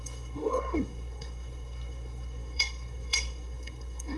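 Two short rising-and-falling 'mm' hums of enjoyment from a person chewing a mouthful of rice. Between them, metal chopsticks click twice against a dish.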